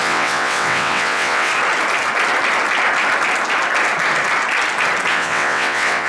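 Audience applauding: steady, dense clapping of many hands that stops near the end.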